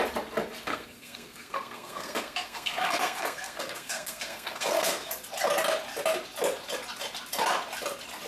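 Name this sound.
ice dispenser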